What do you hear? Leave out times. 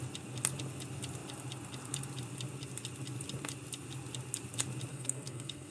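Burning firewood crackling: irregular sharp pops and snaps over a steady low hum.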